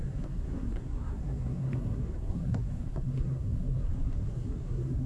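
A steady motor drone with a constant low pitch and an even rumble beneath it, with a few faint ticks scattered through.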